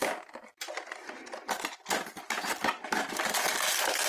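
Hands opening a small cardboard blind box, with light scraping, clicking and rustling of the cardboard flaps and lid. The sounds are sparse at first and grow busier about halfway through.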